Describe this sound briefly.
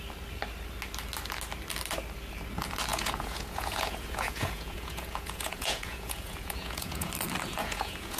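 Clear plastic packaging of a gasket set crinkling and crackling as gloved hands work at it and pry it open with a screwdriver, in irregular small clicks and rustles.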